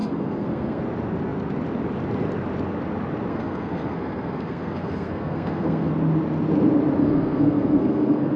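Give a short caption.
Bow-mounted electric trolling motor humming steadily over wind and water noise.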